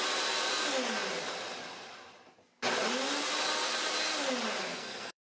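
Ninja countertop blender running a timed program on a jar of leafy greens, fruit and coconut water: two runs of motor noise, each speeding up and then winding down, with a short pause between them a little under three seconds in. The sound cuts off suddenly near the end.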